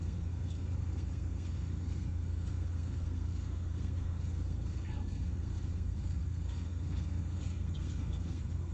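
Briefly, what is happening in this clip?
A diesel engine of heavy equipment idling steadily: a loud, unchanging low hum, with faint voices and a few brief squeaks over it.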